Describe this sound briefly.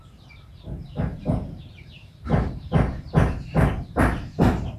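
Cat licking its front paw close to the microphone.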